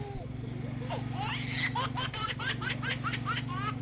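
High-pitched laughter, a quick run of short rising squeals about five a second starting about one and a half seconds in, over a steady low hum.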